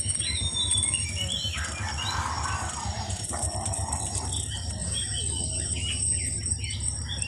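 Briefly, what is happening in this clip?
Farmyard ambience: chickens clucking, a rooster crowing, and many small birds chirping. A steady high-pitched hum runs underneath.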